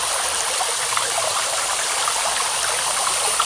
種瓜坑溪, 成功里 - Stream sound
Small streams, In the middle of a small stream
Zoom H2n MS+ XY+Spatial audio